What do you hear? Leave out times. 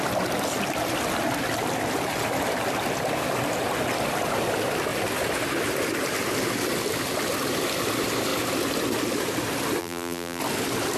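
Water flowing steadily over stones in a shallow channel that feeds a water-driven grain mill: a continuous rush and burble.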